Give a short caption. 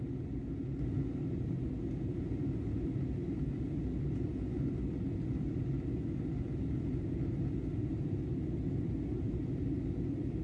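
Steady low roar of jet engines and rushing air heard inside a jet airliner's cabin on approach for landing.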